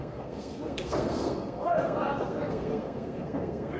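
Voices calling out in an echoing sports hall, with a single sharp smack about a second in.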